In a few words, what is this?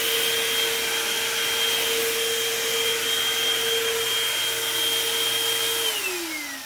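vacuum cleaner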